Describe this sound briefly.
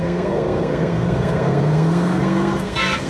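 Sports car engines revving and accelerating away one after another, first a BMW M4's twin-turbo straight-six and later a Mercedes SL AMG, the engine notes sweeping up and down as they rev and shift.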